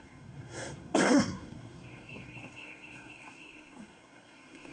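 A person coughs once, sharply, a little after a second in, just after a short breath. A faint, high, wavering tone runs in the background from about two seconds in.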